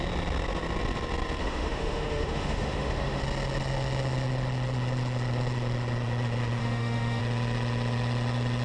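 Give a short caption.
2006 Yamaha FZ1N's 20-valve, 998 cc inline-four engine from the saddle.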